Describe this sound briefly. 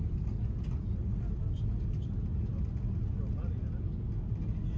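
Airbus A330 cabin noise during the landing rollout: a steady low rumble from the engines and the wheels on the runway, easing off a little as the airliner slows.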